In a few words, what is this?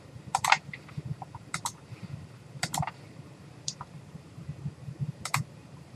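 computer mouse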